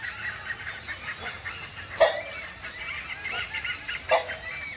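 Rufous-necked hornbill giving two short honking calls about two seconds apart, over a background of high chirping from other forest birds.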